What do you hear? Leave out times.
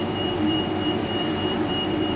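Interior of a BN T2000 tram.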